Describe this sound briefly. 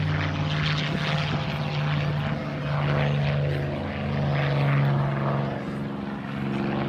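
Aircraft engine drone, a loud, steady low hum with a ladder of overtones whose pitch shifts slightly a few times.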